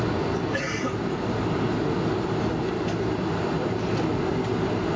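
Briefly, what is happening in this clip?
Steady cabin rumble of a Boeing 747-400 taxiing, its engines running at low taxi power, heard from a seat inside the cabin.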